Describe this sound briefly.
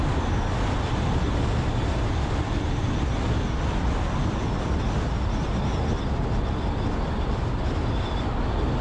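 Steady road noise of a car driving at a constant pace: tyre rumble and engine hum, heaviest in the low end, with a faint steady high whine over it.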